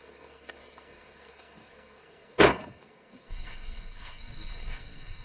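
A car door slams shut once, a little past halfway through, the loudest sound. Around it, insects chirr with one steady high note, louder after the slam, over a low outdoor rumble.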